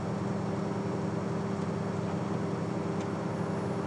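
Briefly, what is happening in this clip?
Steady in-cab noise of a truck driving on a snow-covered highway: a constant engine drone with a low hum, under tyre and wind noise.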